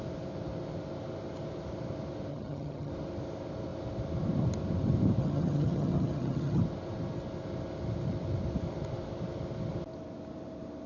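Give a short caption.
Steady low hum of a distant engine with a few held tones.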